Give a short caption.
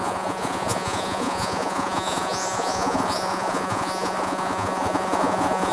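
River water flowing steadily, with a small bird's short, high chirps in two runs.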